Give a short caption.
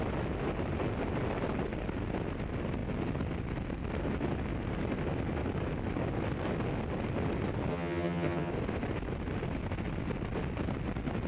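Honda CTX1300 motorcycle riding at a steady road speed: its V4 engine running under a constant rush of wind on the microphone.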